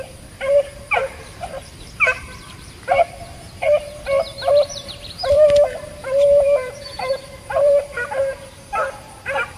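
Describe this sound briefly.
A pack of beagles baying as they run a rabbit's track.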